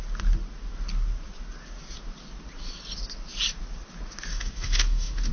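Scattered small clicks and brief rustles of fly-tying work at a vise, with tools and materials handled, over a low steady hum.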